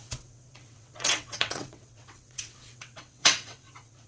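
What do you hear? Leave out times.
Tissue paper and plastic sheeting rustling and crumpling in irregular bursts as the repaired iPad is wiped and handled.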